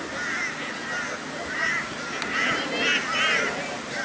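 Birds calling repeatedly, short arching calls about twice a second, with a single sharp click about two and a half seconds in.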